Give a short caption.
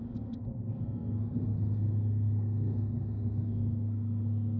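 Electric commuter train running, heard from inside the passenger car: a steady low rumble of the wheels and running gear.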